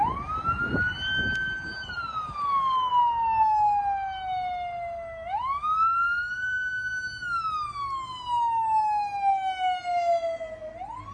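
An emergency vehicle's siren in wail mode. Each cycle rises quickly, holds briefly, then falls slowly, repeating about every five and a half seconds, with three rises in all. Low road noise runs underneath.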